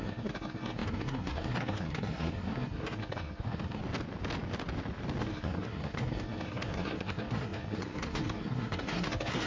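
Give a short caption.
Loud wind buffeting a microphone held out of the window of a passenger train running at speed, over the steady rushing noise of the train. The gusts come and go unevenly.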